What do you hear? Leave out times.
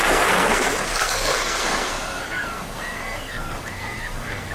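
Waves surging and washing on a shore, the biggest swell about half-way through.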